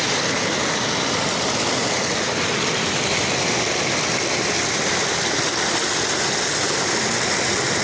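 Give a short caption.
Muddy rainwater runoff rushing and splashing down a small grassy ditch in a steady torrent after heavy rain.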